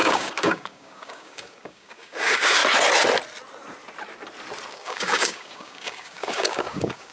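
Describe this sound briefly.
A few knocks and clatters at an SUV's rear door while tools are fetched.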